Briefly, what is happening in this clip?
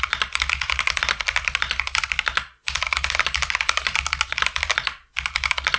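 Continuous fast typing on an Akko 3068B 65% mechanical keyboard with Akko jelly switches, lubed stabilizers, a steel plate and a plastic case. The PCB has been taped on its back (tape mod) to make the typing sound deeper and less hollow. The keystrokes are a dense stream of clicks, broken by a few brief pauses.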